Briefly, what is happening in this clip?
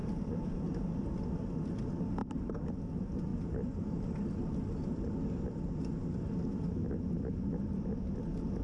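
Steady low rumble of wind and road noise on a bicycle-mounted camera's microphone while riding a road bike uphill in a race pack, with a few faint ticks.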